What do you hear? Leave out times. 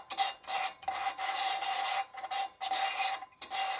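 Exhaust valve being hand-lapped into its seat in a Harley-Davidson shovelhead's aluminium cylinder head: a gritty rasping as the valve is twisted back and forth against its seat, with a ringing tone through the first part.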